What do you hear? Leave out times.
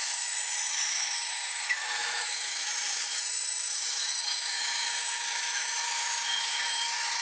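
Bandsaw running and ripping a glued-up pallet-wood blank, a steady hiss of the blade in the wood with a faint constant whine.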